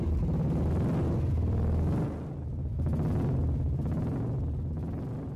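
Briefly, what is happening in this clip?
Royal Enfield single-cylinder motorcycle engine revving repeatedly through an aftermarket silencer, loud.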